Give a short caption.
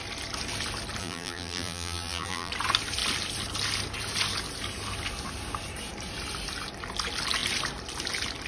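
Water spraying from a salon shampoo bowl's handheld sprayer, running through the hair and splashing into the basin as the hair is rinsed.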